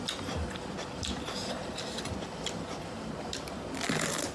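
A couple of faint clicks as a raw bell pepper is handled, then, about four seconds in, a loud crisp crunch as it is bitten into.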